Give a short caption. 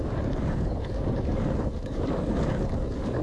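Wind buffeting the microphone of a handlebar-mounted camera on a bicycle in motion: a loud, steady rumble with no letup.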